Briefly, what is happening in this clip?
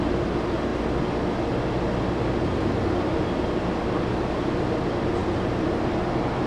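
Cab noise of a JR 223-series electric train.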